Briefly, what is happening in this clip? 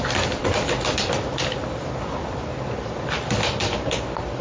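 A toy poodle's claws clicking and tapping on a plastic mesh pet toilet tray as it shifts its feet.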